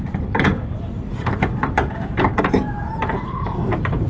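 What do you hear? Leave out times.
Scattered clicks and knocks of hands fitting fuel hoses and plastic connectors back onto a fuel pump on top of a fuel tank, over steady background noise.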